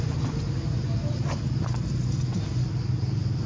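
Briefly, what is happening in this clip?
A motor running steadily with a low, even hum under a constant high drone, with a few faint clicks.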